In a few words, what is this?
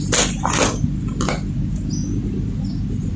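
bird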